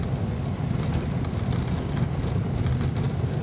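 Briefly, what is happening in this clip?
Car driving on an unpaved dirt road, heard from inside.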